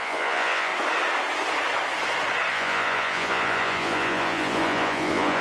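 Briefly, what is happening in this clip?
Electric commuter trains passing at high speed with wheels clattering.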